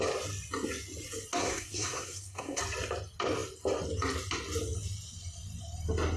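A cooking spoon stirring and scraping against a metal pot, in a dozen or so irregular strokes and clinks, as mint and coriander leaves are sautéed into an onion-tomato masala.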